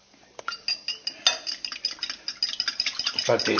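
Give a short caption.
Fork whisking a raw egg in a glass bowl.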